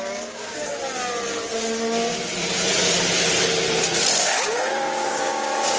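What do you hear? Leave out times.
Formula 1 cars' 1.6-litre turbocharged V6 hybrid engines heard across several cut-together race shots, their notes rising and falling with throttle and gear changes.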